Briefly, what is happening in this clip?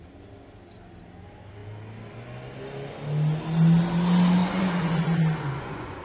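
A car passes on a wet road.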